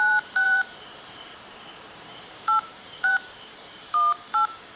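Touch-tone (DTMF) keypad beeps from an iPhone's call keypad as digits of a card number are keyed into an automated phone menu. There are six short beeps in three pairs: two near the start, two about three seconds in, and two near the end.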